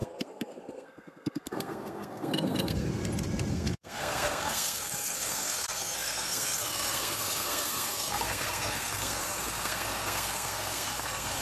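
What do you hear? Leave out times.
Metalworking sounds on a steel sword blade.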